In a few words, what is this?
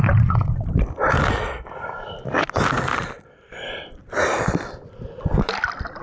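diver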